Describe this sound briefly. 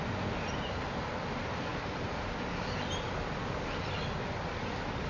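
Steady outdoor hum of distant engines and traffic, with a few faint, short high chirps of rainbow lorikeets.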